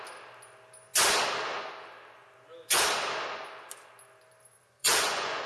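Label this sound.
pistol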